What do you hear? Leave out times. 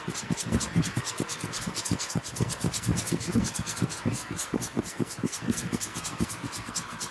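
Fingers rubbing and scratching through oiled hair on a scalp during a head massage, a quick, continuous run of rasping strokes.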